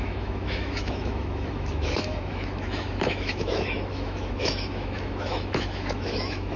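Hands and sneakers slapping down on an asphalt court during burpees: a few sharp smacks about a second or more apart, over a steady low background hum.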